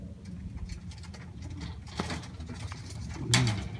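Domestic pigeons cooing close by, with one low coo loudest about three and a half seconds in, over scattered light clicks and rustles.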